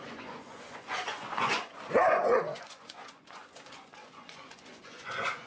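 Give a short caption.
Bouvier des Flandres dogs barking while playing together.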